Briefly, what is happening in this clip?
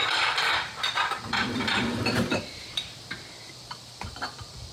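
Glass and ceramic pieces clinking and knocking against each other as they are handled and set down.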